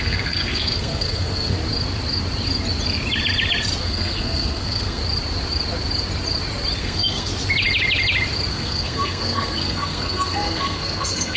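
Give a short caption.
A cricket chirping in a steady, evenly pulsing high trill.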